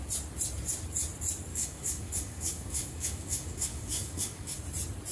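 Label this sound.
scalp scratching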